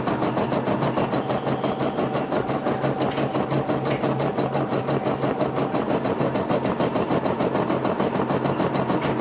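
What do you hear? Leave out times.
Brother SE425 embroidery machine stitching a design.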